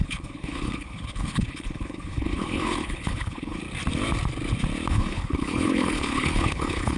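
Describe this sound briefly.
Off-road dirt bike engine revving up and down as it is ridden hard over a rough trail, with frequent sharp knocks and clatter as the bike hits bumps and ruts.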